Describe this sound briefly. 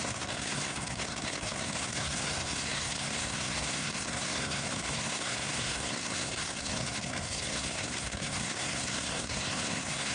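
Black Cat Demo Derby firework fountain spraying sparks with a steady hissing rush.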